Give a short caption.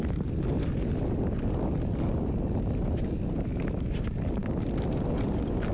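Heavy wind noise buffeting the microphone of a mountain bike riding downhill at speed, with frequent clicks and knocks from the bike rattling over rough trail.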